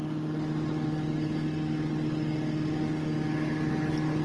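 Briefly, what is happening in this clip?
A parked utility truck's engine running at a steady idle, getting steadily louder as it is approached.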